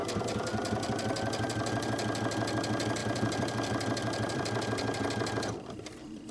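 Baby Lock Crescendo computerized sewing machine sewing a straight stitch: rapid, even stitching over a motor whine that rises as the machine speeds up, then stops about five and a half seconds in.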